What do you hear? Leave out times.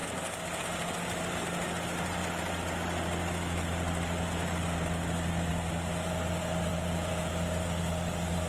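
Kubota combine harvester running under load as it cuts rice: a steady diesel engine drone with the clatter of its cutting and threshing works, growing slowly louder.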